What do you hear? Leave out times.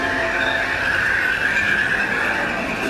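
Passenger train running steadily along the track: a continuous rolling noise with a high, wavering hiss from the wheels on the rails.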